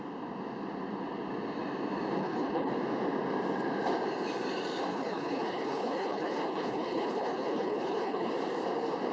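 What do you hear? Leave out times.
New York City subway express train of R142/R142A cars running through an underground local station on the express track.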